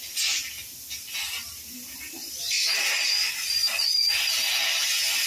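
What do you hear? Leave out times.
Dental drill whining with a hiss as it cuts the access opening into a tooth for a root canal.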